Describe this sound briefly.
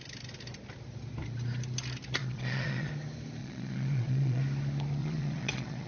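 A bicycle being ridden, with rattling and rough noise across the microphone as it moves over the pavement.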